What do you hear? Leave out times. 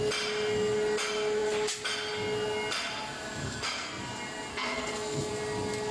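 Stainless steel embossing machine running, its rollers pressing a pattern into thin 0.15 mm stainless sheet.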